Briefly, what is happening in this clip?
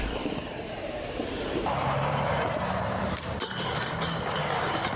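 Skateboard wheels rolling on concrete, with several sharp pops and slaps of the board as tricks are popped and landed.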